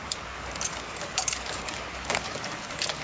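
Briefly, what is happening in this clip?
Small clicks and scratchy rustling as a utility knife cuts open the tape on an engine-bay wiring harness and the tape is pulled back from the wires.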